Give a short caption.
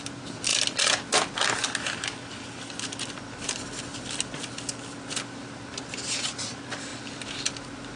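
Paper handling: cardstock and tracing paper being picked up, slid and laid on a cutting mat, in scattered bursts of rustling, crinkling and small taps.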